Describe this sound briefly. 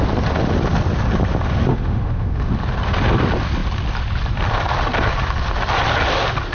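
Wind rushing over the microphone while skiing fast down a groomed run, with skis hissing and scraping over the snow through the turns.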